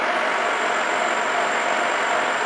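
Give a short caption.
Milling machine running while it cuts gear teeth in a metal pinion blank held on a dividing head: a steady mechanical whirr with a constant hum.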